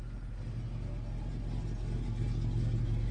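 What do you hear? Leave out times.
A car engine running with a steady low hum, growing louder as the car comes closer.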